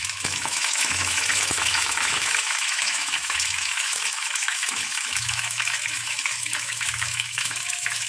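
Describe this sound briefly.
Battered chicken pieces frying in hot oil in a pan: a steady, dense sizzle.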